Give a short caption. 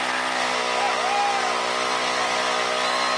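Motorcycle engine held at high revs during a burnout, its rear tyre spinning on the pavement.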